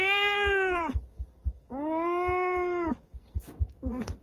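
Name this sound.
cat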